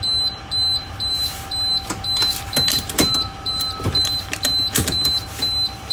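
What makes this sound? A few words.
warning buzzer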